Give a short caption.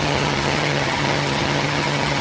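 Single-engine Cessna's piston engine and propeller droning steadily in cruise, heard from inside the cabin as a loud, even low hum with a broad rushing noise over it.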